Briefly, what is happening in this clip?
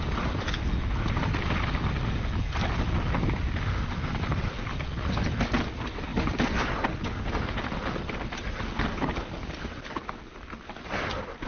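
Mountain bike descending rough dirt singletrack.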